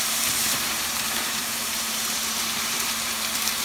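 Browned ground pork sausage sizzling in a wok over a gas burner that has just been turned down, a steady even hiss.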